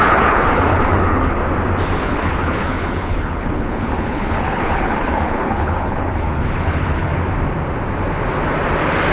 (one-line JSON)
{"title": "Namur, Belgique - The viaduct", "date": "2016-04-19 07:15:00", "description": "This viaduct is one of the more important road equipment in all Belgium. It's an enormous metallic viaduct on an highway crossing the Mass / Meuse river. All internal structure is hollowed.\nThis recording is made inside the box girder bridge. Trucks make everything terribly vibrate, and all duckboard is slowly jumping. It makes this parasite bling-bling sound, but that's normal, as it's a segmental bridge. Swings are huge !", "latitude": "50.47", "longitude": "4.92", "altitude": "73", "timezone": "Europe/Brussels"}